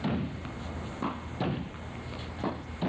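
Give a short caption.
Repeated thuds of a ball bouncing on concrete and being hit, about eight impacts at an irregular pace, often in quick pairs.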